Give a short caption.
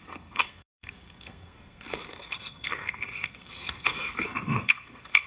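Close-up chewing of cooked octopus tentacle: a steady run of wet, irregular mouth clicks and smacks from biting and chewing.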